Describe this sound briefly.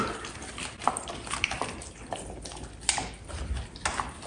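German Shorthaired Pointer chewing and biting a piece of steak off a plate: irregular clicks and snaps of the jaws.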